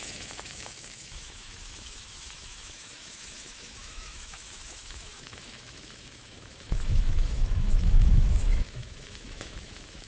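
Halved lobster sizzling on a hot stone slab over a wood fire: a steady high hiss, loudest at the start and easing off gradually. A low rumble breaks in for about two seconds a little past the middle.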